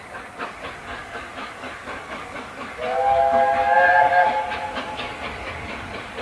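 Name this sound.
steam train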